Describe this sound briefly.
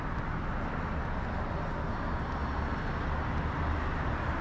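Road traffic on a wide multi-lane city boulevard: a steady wash of car tyres and engines as vehicles drive past.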